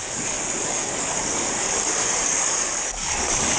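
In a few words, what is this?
surf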